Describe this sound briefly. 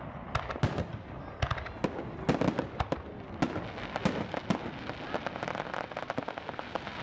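Aerial fireworks display: many shells bursting in loud, irregular bangs, some in quick clusters, over a continuous background rumble and crackle.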